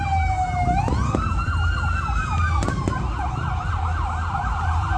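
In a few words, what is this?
siren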